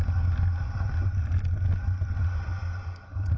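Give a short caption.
Mountain bike descending a loose gravel track, heard from a handlebar-mounted camera: a steady rush of wind on the microphone with the low rumble of tyres on gravel.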